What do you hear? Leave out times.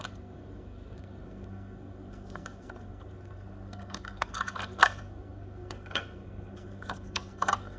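Irregular sharp clicks and taps of hard plastic from a WPL C24 RC car's plastic body and panels being handled, lifted and pressed.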